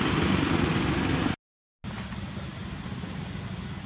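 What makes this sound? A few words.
vehicle engine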